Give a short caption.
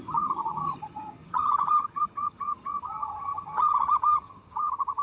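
Zebra dove (perkutut) singing actively.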